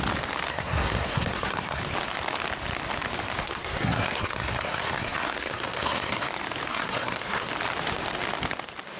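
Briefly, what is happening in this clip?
Rain falling on a wet street, with gusts of wind buffeting the microphone.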